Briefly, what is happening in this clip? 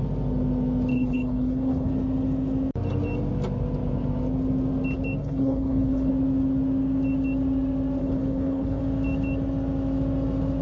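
Engine of a ride-on, hydraulic-drive miniature locomotive running steadily.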